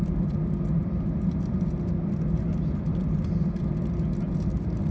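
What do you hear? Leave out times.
Airbus A320 cabin noise while taxiing: a steady low engine hum and rumble heard through the cabin by the wing, with a steady tone running through it.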